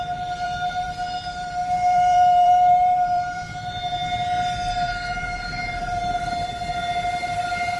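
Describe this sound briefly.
Outdoor fire and civil-defence warning siren sounding one long steady tone without rising or falling in pitch, its loudness swelling and dipping as it goes.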